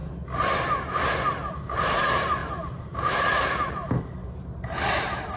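Handheld heat gun blowing hot air over the wax surface of a candle in a glass jar to melt away surface bubbles, its airflow swelling into a whoosh about once a second as it is swept to and fro over the jar, over a steady low motor hum. A single sharp click a little past the middle.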